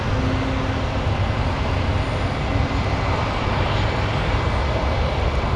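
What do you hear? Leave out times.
An Airbus A320-200's jet engines running as the airliner rolls along the runway after touchdown, spoilers raised. A steady rushing jet noise carries a thin, high whine.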